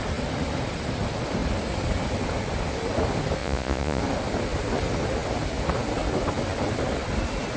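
Wind noise on the microphone over a steady wash of surf.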